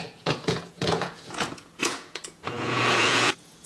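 A series of sharp clicks and knocks, then a NutriBullet blender motor runs briefly, blending pancake batter, and cuts off suddenly near the end.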